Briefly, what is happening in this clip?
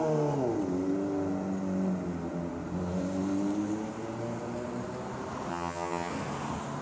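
Road traffic.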